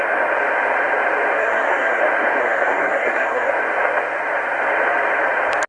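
Steady hiss of band noise from a Kenwood TS-590 transceiver's speaker on 20-metre upper sideband, heard through the radio's narrow voice passband. Two short clicks come just before the end.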